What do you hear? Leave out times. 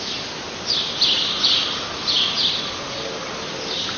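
Small birds chirping again and again in quick little clusters of short high calls, over a steady low hiss.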